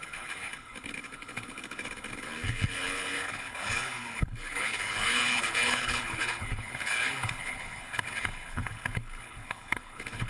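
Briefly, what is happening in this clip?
Dirt bike engine being ridden hard, its pitch repeatedly rising as it revs up and dropping off between gear changes, with a few sharp thumps along the way.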